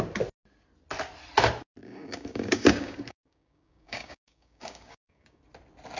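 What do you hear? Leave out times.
Plastic snack and cereal packets crinkling and tapping as they are handled and set into clear plastic bins and onto a plastic turntable: irregular clicks and rustles in short bursts, broken by sudden gaps.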